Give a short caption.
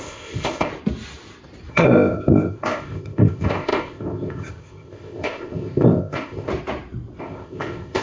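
Wooden rolling pin working a thin sheet of fresh egg pasta on a wooden board: irregular knocks and rubbing as the pin is pushed back and forth.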